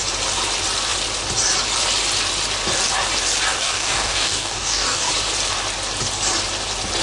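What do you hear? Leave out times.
Tomato-and-spice masala sizzling in oil in a wok, stirred with a spatula: a steady frying hiss with frequent short scrapes and taps of the spatula against the pan.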